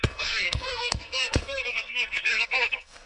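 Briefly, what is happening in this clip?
Close-range gunfire in a trench fight.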